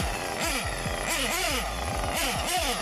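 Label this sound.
RC nitro engine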